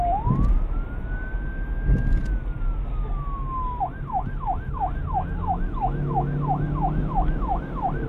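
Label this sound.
siren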